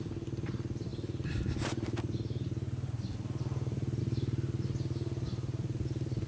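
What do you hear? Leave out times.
A small engine running steadily, a low even drone.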